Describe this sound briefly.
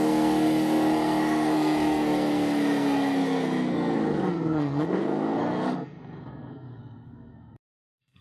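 Dodge Charger R/T's 5.7-litre Hemi V8 doing a burnout.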